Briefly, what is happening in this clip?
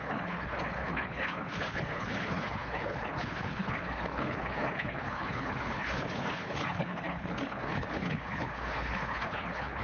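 Excavator engine running steadily under load while its bucket smashes and crushes a boat hull, with repeated cracking and splintering.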